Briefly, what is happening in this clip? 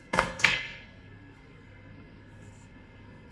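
Brother KH881 punch-card knitting machine being cleared.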